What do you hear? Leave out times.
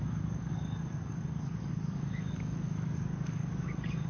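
Open-field ambience: a steady high-pitched insect drone with scattered short bird chirps throughout, over a low steady rumble.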